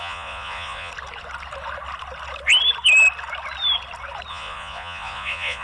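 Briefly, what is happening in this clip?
Steady rush of running water, like a stream or waterfall, with several bursts of quick, high chirping calls over it: a nature-sound therapy track for a caged orange-headed thrush.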